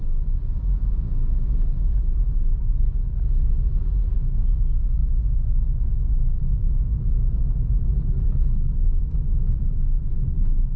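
Steady low rumble of a Suzuki Ertiga's engine and tyres, heard inside the cabin as the car pulls away and drives on.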